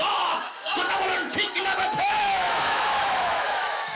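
A crowd of men shouting together, loud, with long drawn-out voices in the second half.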